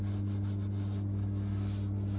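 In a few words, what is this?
cloth rubbing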